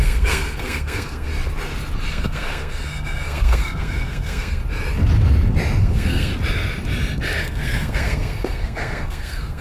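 A man breathing hard and gasping in short, irregular breaths, over a low rumble.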